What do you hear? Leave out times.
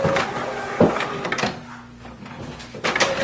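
HP OfficeJet Pro 8139e inkjet printer going through its preparation cycle and printing the printhead alignment page: bursts of motor whirring, clicks and clatter from the paper feed and carriage, with two short whines.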